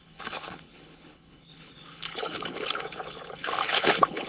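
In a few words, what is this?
water splashing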